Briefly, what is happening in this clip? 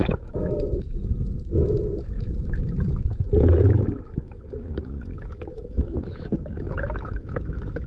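Muffled underwater sound picked up by a submerged camera: low rushing and gurgling of water with bubbles, broken by scattered sharp clicks.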